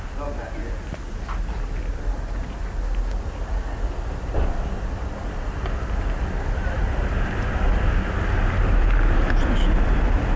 Mikolajczyka, Szczecin, Poland
Sounds of renovation.
25 September 2010